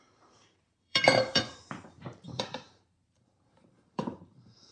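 Metal tire iron clinking and clanking against the rim of a riding-mower wheel on a manual tire changer: a cluster of ringing metallic clinks about a second in, then one more clink near the end.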